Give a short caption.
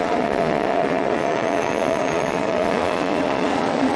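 Renfe series 446 Cercanías electric multiple unit running through an underground station, a steady whine from its electric traction motors over wheel-and-rail rumble, echoing off the station walls.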